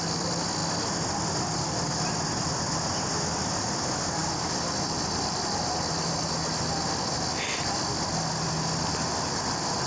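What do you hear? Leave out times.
Steady high-pitched chorus of insects such as crickets trilling without a break.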